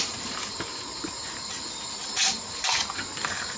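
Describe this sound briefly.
Dry bamboo cracking and snapping as stems are broken and stepped on.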